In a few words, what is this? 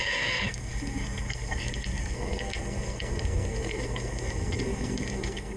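diving regulator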